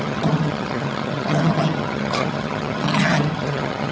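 Plastic grid mounting board scraping and knocking on a plastic box lid as it is turned by hand, in a few short irregular bursts, the loudest a little after three seconds in.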